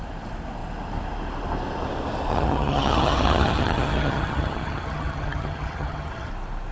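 Wind rushing over the microphone, a steady rumble that swells in a gust about three seconds in and then eases.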